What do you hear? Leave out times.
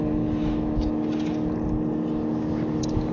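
A motor running steadily, its hum slowly rising in pitch and growing a little louder, with short faint ticks scattered over it.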